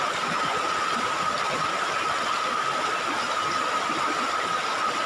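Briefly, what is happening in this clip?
Shallow river running over stones: a steady rush of water, with a steady high-pitched tone alongside it.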